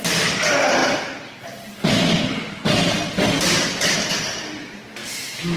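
Loaded barbell with bumper plates dropped from overhead onto a wooden lifting platform: several heavy thuds as the plates land and bounce, the loudest near the start and about one and a half and two and a half seconds in.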